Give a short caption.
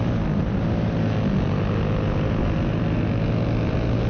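Clone kart's single-cylinder four-stroke engine running hard, heard from on board the kart.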